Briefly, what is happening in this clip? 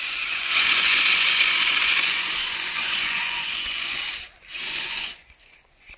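Electric RC vehicle's drivetrain running as it churns through snow.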